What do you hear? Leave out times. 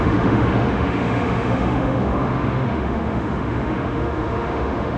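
Jet airliner's engines at take-off thrust as it lifts off and climbs out.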